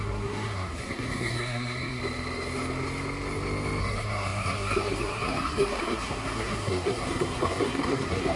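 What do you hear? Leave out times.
Motorcycle engine running under way, with wind and road noise.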